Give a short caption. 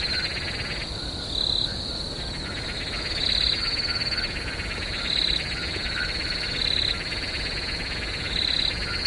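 Night pond ambience: crickets trill steadily.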